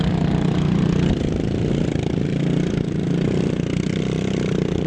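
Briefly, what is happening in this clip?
Small petrol engines of ride-on racing lawn mowers running hard around a dirt track. The engine note rises and falls as the mowers rev and pass.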